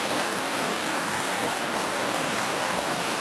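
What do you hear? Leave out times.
Steady rushing of a small rocky stream, whitewater tumbling over rocks.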